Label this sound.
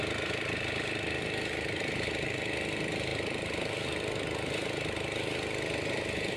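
boat engine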